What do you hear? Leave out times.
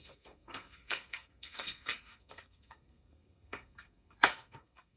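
A plastic Blu-ray case being handled and closed: irregular rustling and clicks.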